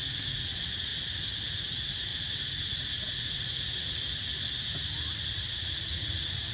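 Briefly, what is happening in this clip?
Steady high-pitched insect chorus, droning without a break in several shrill layers, over a low steady rumble.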